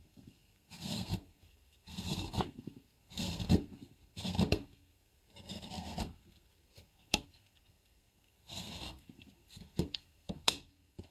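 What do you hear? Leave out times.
Hand carving gouge pushed through a wooden block.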